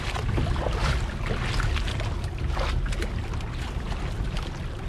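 Sound aboard a small fishing boat at sea: a steady low rumble with wind buffeting the microphone and irregular rushing noise from wind and water.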